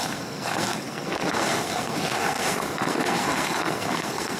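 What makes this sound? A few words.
rustling leaves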